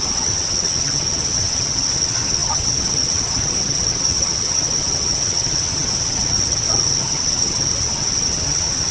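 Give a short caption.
Steady, unbroken high-pitched insect chorus, with a faint low rumble beneath it.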